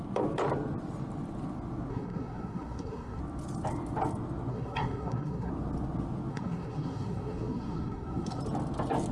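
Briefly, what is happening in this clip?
Sharp metal knocks and clinks as racks of raw ribs are laid onto the pellet smoker's stainless grill grate beside a steel tray.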